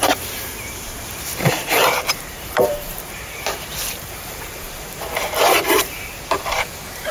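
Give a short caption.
A large kitchen knife cutting raw fat on a wooden cutting board: sharp taps of the blade on the board, with softer swishing slicing strokes in between.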